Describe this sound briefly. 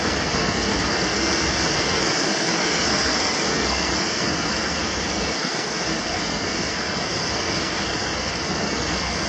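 Storm-force typhoon wind and heavy driving rain blowing steadily past high-rise tower blocks, the wind funnelled between the buildings.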